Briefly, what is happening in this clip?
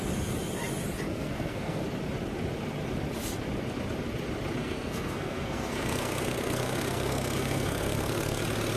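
Tractor diesel engine running steadily under way with a low, even hum, heard close up from the driver's seat.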